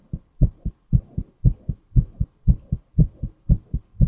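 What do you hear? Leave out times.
A man's heartbeat beating steadily, an even rhythm of low thumps with no change in pace.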